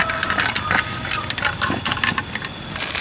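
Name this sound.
plastic packaging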